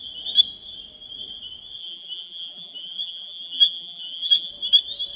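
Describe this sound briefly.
Frogs calling: a steady high-pitched trilling chorus.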